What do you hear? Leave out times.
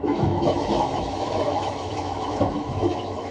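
A toilet flushing.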